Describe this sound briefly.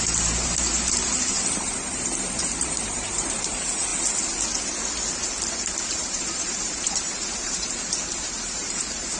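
Heavy rain falling steadily, with many small drops splashing on pooled water, leaves and wet paving.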